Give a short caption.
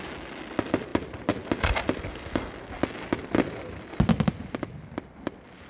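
Fireworks display.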